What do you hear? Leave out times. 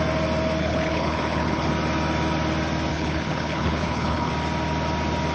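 Generac diesel generator engine running steadily during a load test, with an even engine drone and hum.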